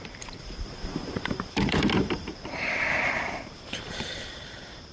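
A quick cluster of hard knocks and rattles about two seconds in, from a smallmouth bass being held and shifted on a plastic measuring board in a kayak, followed by a short rustling hiss.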